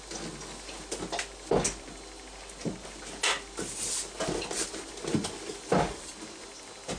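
Irregular knocks, clicks and clatter of hard parts being handled, with two louder knocks about one and a half and six seconds in and a brief rustle near the middle.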